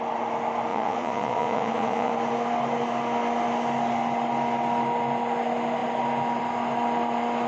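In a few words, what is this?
immersion blender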